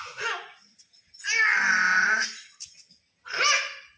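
A toddler's voice babbling: three separate vocal sounds, a short one at the start, a longer held one in the middle and a short one near the end.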